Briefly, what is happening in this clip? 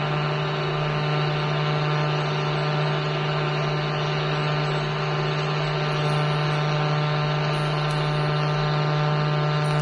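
Pulsed TIG welding arc on copper at about 115 amps.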